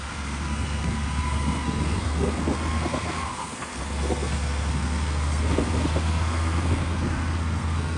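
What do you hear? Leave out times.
Liugong B160C crawler bulldozer's diesel engine working under load as it pushes a mound of soil. The low engine drone swells in long stretches and eases briefly between them, with scattered knocks.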